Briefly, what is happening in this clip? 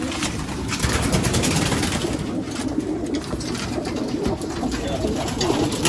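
A flock of racing pigeons cooing together in a loft, a dense and continuous chorus of overlapping coos.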